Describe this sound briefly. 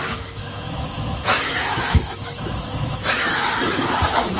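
Henry vacuum cleaner in use.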